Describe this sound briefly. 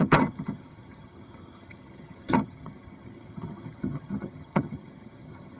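Sharp knocks and clicks of fishing gear being handled aboard a boat while a hook and line are worked by hand.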